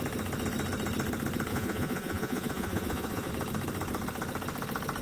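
Jensen 55 toy steam engine running steadily, belt-driving a small model generator, with a rapid, even beat.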